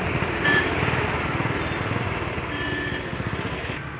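A motor vehicle engine running close by with a rapid, even pulse, growing a little quieter toward the end.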